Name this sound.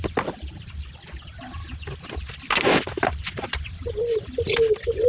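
dove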